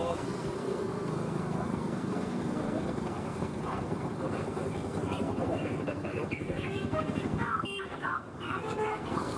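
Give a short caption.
Several people's voices talking at once by a busy street, with road traffic and motorcycles passing and a few short horn toots.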